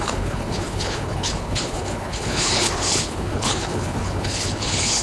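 Chip brush scrubbing hot hide glue onto the bottom of a wooden drawer: a run of short, irregular brush strokes, sparse at first and longer and denser from about halfway.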